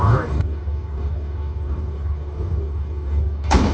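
A sports car's engine idling with a steady low rumble, a man's voice briefly at the start, and a sudden loud thump near the end.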